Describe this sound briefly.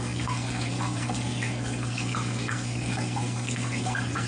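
A steady low hum with faint, scattered drips and small clicks.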